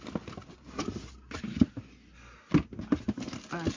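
Light knocks, clicks and rustles of hands rummaging through a cardboard subscription box and its wrapped goodies, a few short, irregular taps. A brief vocal "ah" comes near the end.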